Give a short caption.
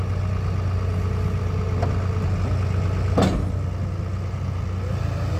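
Komatsu D61PX-24 crawler dozer's diesel engine running steadily as the dozer pushes dirt.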